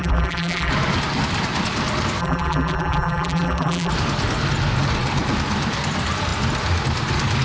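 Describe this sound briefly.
Brick-built toy train running on plastic track, heard up close from a camera riding aboard it: a steady, dense rattle and rumble of the wheels and electric train motor.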